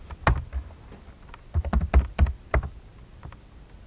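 Typing on a computer keyboard: irregular keystrokes, sparse at first and coming in quicker clusters through the middle.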